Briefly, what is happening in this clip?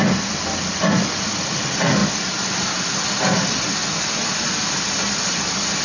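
Steam locomotives.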